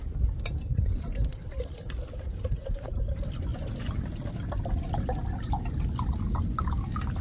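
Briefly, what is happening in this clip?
Water poured from a plastic jug into a small metal kettle, the pitch of the pour rising as the kettle fills.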